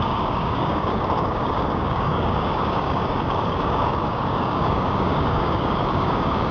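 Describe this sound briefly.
Steady rush of wind on the microphone mixed with the rumble of a drift trike's wheels rolling on asphalt at downhill speed.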